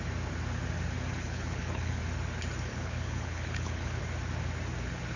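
Steady low hum with a faint hiss: room tone. A few faint clicks come about halfway through and again near the end.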